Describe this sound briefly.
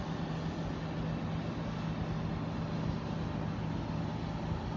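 John Deere combine harvester running steadily while harvesting grain, a constant engine and machinery drone with a low hum.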